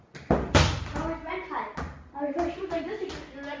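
A football kicked hard by a bare foot, with two loud thuds in quick succession about half a second in as the foot strikes the ball and the ball hits a hard surface; a second sharp knock follows about two seconds in.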